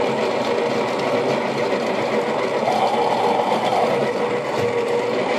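Baratza Virtuoso conical steel burr grinder grinding coffee beans: a steady motor whir mixed with the grinding of the beans.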